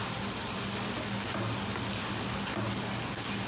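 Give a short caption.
Shredded chicken, chopped tomatoes and green pepper sizzling in a hot, oiled pot while being stirred with a plastic spoon, with a few short scrapes and taps of the spoon against the pot.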